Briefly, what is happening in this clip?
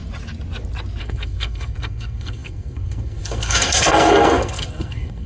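Small metal clicks and rattles as a scooter's front axle nut is fitted onto the axle by hand.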